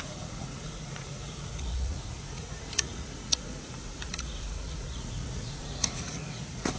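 A handful of short, sharp clicks at irregular intervals, two together at the start and the rest spread over the following seven seconds, over a faint steady low hum.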